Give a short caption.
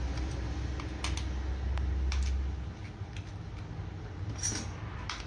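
Plastic wrapping crinkling and clicking in the hands as a coiled USB Type-C data cable is unwrapped.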